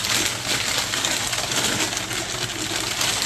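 Newspaper crumpling and rustling steadily as it is pulled off a ceramic cookie jar being unwrapped.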